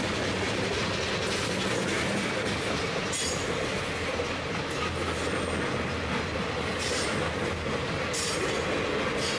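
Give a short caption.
Freight cars of a long mixed freight train rolling past close by: a steady rumble of steel wheels on rail with clickety-clack over the rail joints.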